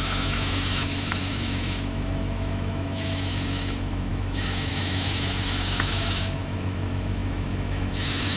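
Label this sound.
robot motor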